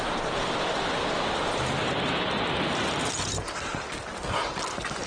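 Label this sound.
waterfall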